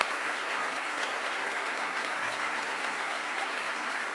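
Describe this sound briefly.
Audience applauding steadily.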